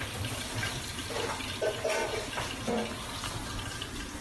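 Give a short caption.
Kitchen tap running steadily into a sink, with a few sharp knocks and clatters of dishes.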